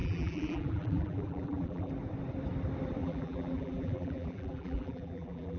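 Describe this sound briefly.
Rubber-tyred Translohr tram pulling into the stop.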